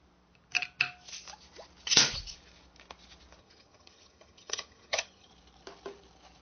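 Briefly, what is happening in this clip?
A plastic Coca-Cola bottle being twisted open.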